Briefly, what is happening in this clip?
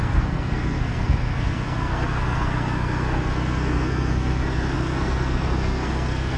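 Engine and road noise of a moving vehicle: a steady low hum under an even rushing noise.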